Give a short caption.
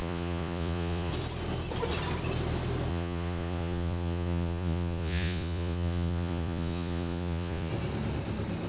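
Double-decker bus heard from the upper deck while it drives, the engine running steadily with interior panels and fittings rattling along.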